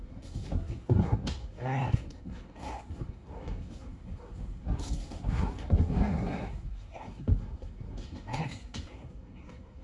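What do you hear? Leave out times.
Two dogs play-fighting.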